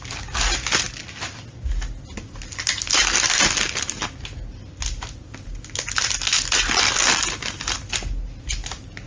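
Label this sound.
foil wrapper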